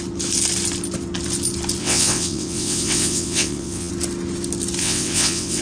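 Costume jewelry clicking and clinking as it is handled: a faux-pearl necklace on a metal chain being drawn out of a tangle of beaded necklaces and metal cufflinks, with scattered small clicks throughout.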